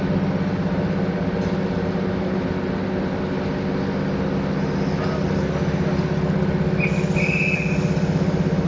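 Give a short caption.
A locomotive standing with its machinery running steadily: a constant low drone.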